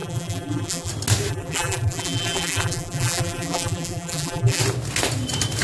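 Hands mixing wheat flour and yeast water in a glass bowl: soft rubbing of the flour with scattered light clicks and taps against the glass.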